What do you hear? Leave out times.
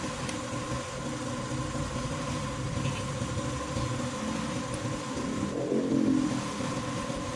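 A steady machine or engine hum with a couple of fixed tones runs under the workshop sounds.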